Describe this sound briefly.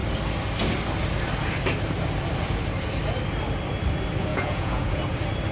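Mechanics working on a rally car's front suspension and engine bay: a few short metallic clinks and knocks from hand tools and parts over a steady low rumble.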